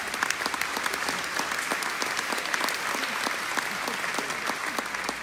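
Audience applauding, a dense run of hand claps that carries on for several seconds.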